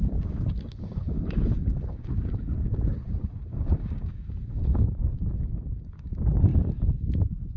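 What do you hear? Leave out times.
Wind buffeting the camera microphone in uneven gusts, a low rumble that swells and drops.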